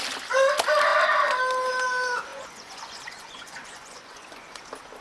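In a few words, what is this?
rooster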